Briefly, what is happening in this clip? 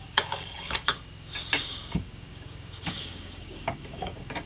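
Scattered metal clinks and knocks as parts of a model Rider hot-air engine are handled and lifted off by hand.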